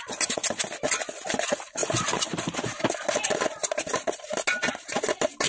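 Metal spoon scraping and clinking against a stainless steel bowl while mixing a thick spice-and-oil masala paste: rapid, irregular clicks and scrapes that stop about five and a half seconds in.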